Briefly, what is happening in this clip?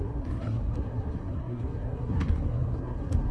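A car driving, with steady low road and engine rumble.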